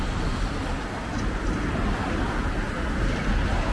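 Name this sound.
road traffic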